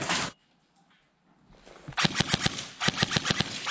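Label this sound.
airsoft gun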